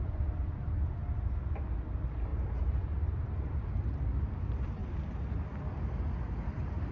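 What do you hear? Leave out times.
A steady low rumble throughout, with no speech.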